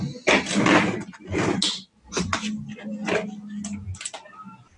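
Plastic laptop chassis being gripped and lifted on a bench: scattered clicks, knocks and rattles of the plastic case, loudest in a cluster about half a second in.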